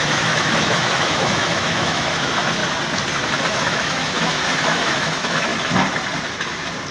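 Concrete mixer truck running while wet concrete is poured from its chute and spread along a road with hoes: a steady rushing noise.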